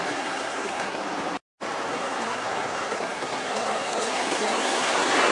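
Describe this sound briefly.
Model trains running on the layout's track: a steady whirr of locomotive motors and wheels rolling over the rails.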